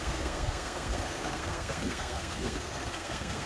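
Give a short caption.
Small waterfall spilling down a rock face a few metres away: a steady, unbroken rush of falling water.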